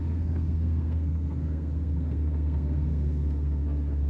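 Steady low rumble of a car driving on a wet road, heard from inside the cabin: engine and road noise.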